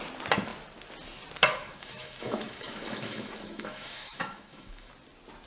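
Flames crackling in a metal bin while a metal milk churn is lowered onto it to smother the fire, with several knocks and scrapes of metal on metal, the loudest about one and a half seconds in. The sound cuts off suddenly near the end.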